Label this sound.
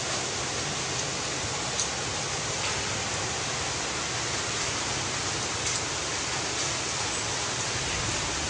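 rain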